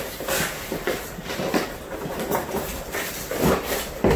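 Cardboard packaging being handled: irregular scraping and crackling of a cardboard shipping box as its flaps are worked open, with a louder burst of cardboard noise near the end as a long box is lifted out.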